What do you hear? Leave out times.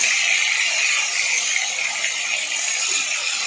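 Fish steaks deep-frying in hot oil in a wide iron pan, a steady sizzle.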